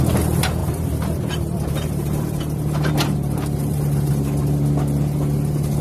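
An engine idling steadily, with a couple of sharp clicks over it.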